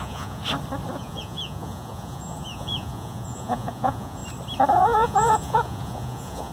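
Hens clucking, with a quick run of short, wavering calls about two-thirds of the way in; faint high chirps earlier.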